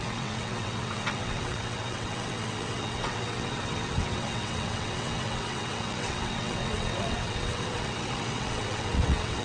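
ALM 3222 auto laminator running as a sheet feeds through its rollers: a steady mechanical hum with a faint high whine above it and a couple of faint ticks.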